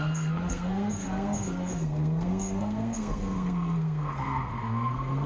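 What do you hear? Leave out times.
Nissan S13's turbocharged CA18DET four-cylinder engine revving up and down over and over under throttle, heard from inside the cabin, with the tyres squealing several times as the car drifts.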